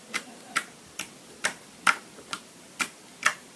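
Slime being poked with a fingertip again and again, each poke giving a small sharp click or pop, about two a second at an even pace.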